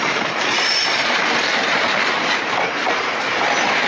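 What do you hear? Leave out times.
Freightliner coal hopper wagons rolling past at close range: a loud, steady rumble and rattle of wagon wheels on the rails.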